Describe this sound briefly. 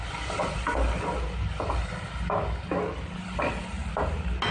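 Spatula scraping and stirring thick onion-tomato masala paste in a kadai, with a light sizzle as the paste fries down.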